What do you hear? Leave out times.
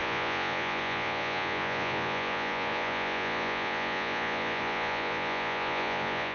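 The electric motor and propeller of a model plane whine steadily over loud airflow, heard from a camera mounted on the plane.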